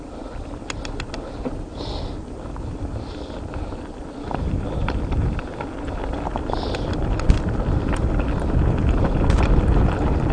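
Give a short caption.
Mountain bike rolling over a rough track.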